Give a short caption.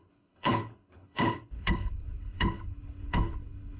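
Hammer driving nails into a new frame in a wooden boat's hull.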